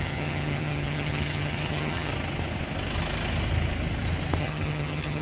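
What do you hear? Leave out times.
Steady rain, an even hiss, with a low continuous rumble underneath and a few faint ticks.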